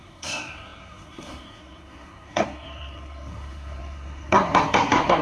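Hard objects knocking: a ringing clink, a sharp click a couple of seconds later, then a quick rattle of about ten knocks at about six a second, lasting under two seconds.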